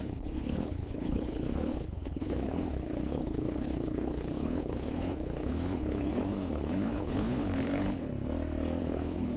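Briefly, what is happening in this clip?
Yamaha Raptor 700R ATV's single-cylinder four-stroke engine running under way, its pitch rising and falling with the throttle, with a few brief dips where the throttle is let off.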